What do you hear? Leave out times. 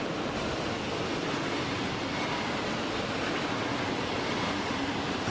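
High-speed ICE made up of two coupled ICE 4 trainsets running through a station without stopping: a steady rush of wheel and rolling noise.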